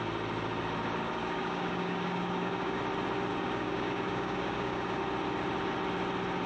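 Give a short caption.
Single-engine light aircraft's piston engine and propeller droning steadily, heard inside the cockpit.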